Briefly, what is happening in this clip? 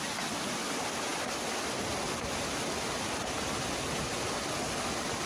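Rushing stream water.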